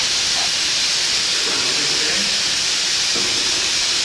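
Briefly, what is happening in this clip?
Steady hiss of bottling-line machinery.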